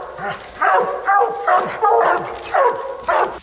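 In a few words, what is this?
dog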